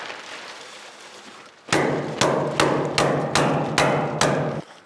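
Hammer tacker driving staples through small cardboard strips and plastic sheeting into the ceiling framing: seven sharp strikes, about two or three a second, starting about two seconds in.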